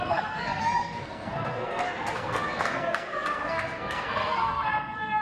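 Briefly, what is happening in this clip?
Basketball being dribbled and bounced on a hardwood gym floor during a game, a string of short sharp thuds, mixed with players' and spectators' voices and shouts echoing in a large gym.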